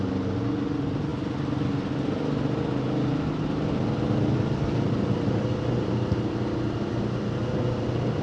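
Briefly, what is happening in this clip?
Enduro motorcycle engine running under way, heard from a camera mounted on the bike.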